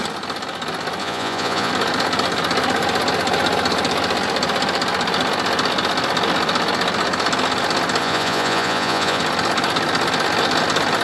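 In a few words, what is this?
engine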